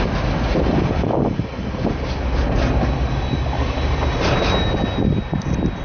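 Freight train of container flat wagons rolling past close by, a steady rumble from the wheels with irregular sharp knocks as they pass over rail joints. The last wagon goes by about halfway through and the rumble carries on as the train draws away.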